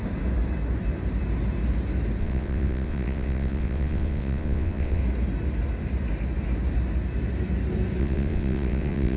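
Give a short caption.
Freight train cars rolling past close by: a steady heavy rumble of wheels on rail.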